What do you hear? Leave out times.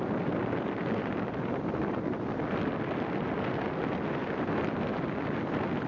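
Steady wind noise on the microphone, with the engines of racing powerboats running at speed out on the water underneath it.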